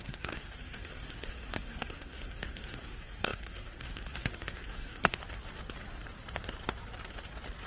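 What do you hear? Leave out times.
Steady rain with many irregular sharp taps of drops striking plastic sheeting.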